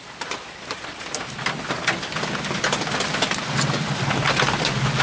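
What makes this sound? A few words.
rooster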